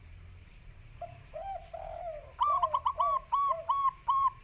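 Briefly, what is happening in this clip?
Zebra doves (perkutut) cooing back and forth in staccato phrases. A run of four or five lower coos alternates with a run of about five higher, quicker coos.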